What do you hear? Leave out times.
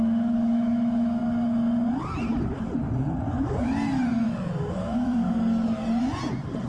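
Four brushless motors (Apex Racing Hornet 2306 2555KV) on a 5-inch FPV freestyle quadcopter, spinning HQ Ethix P3 props. They make a steady buzzing whine that sweeps sharply up in pitch and falls back again several times as the throttle is punched and eased.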